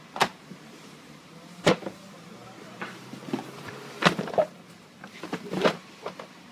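Front rubber floor mats for a BMW X6 (E71) being handled and flipped over on a table: a few sharp slaps and knocks, four louder ones spread out every second or two, with softer taps and scuffles between, over a faint steady hiss.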